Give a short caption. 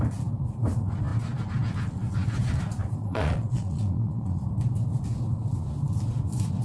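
Dried taro leaves being torn and crumbled by hand, a faint dry rustling and crackling.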